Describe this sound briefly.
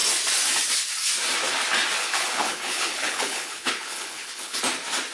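Clear plastic display case and the crinkly plastic wrap inside it being opened and handled.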